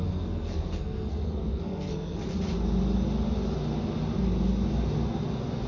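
Mercedes-Benz Conecto solo city bus heard from inside, near the front door: engine running and road rumble as the bus drives. A few light rattles come through, and it grows louder about halfway through and again near the end.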